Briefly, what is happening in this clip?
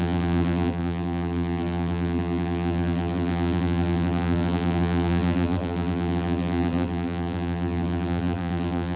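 Motorboat engine running steadily at speed while towing a kneeboarder, a constant drone over the rush of water churned up in its wake.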